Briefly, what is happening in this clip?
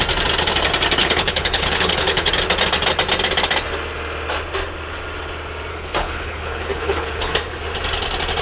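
A railway maintenance-of-way machine's engine runs steadily.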